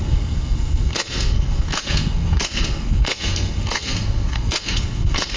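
KWA MP7 gas blowback airsoft gun, run on propane, firing single shots on semi-automatic: seven sharp cracks about two thirds of a second apart.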